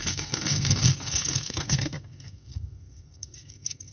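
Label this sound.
plastic bag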